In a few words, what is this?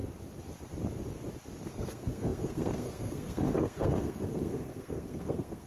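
wind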